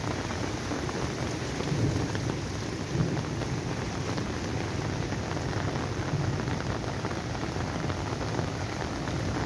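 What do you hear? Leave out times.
Heavy rain falling steadily on wet ground and standing water.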